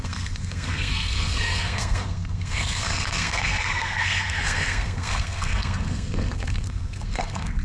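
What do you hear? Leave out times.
Water sloshing and splashing against the side of a fishing kayak over a steady low rumble.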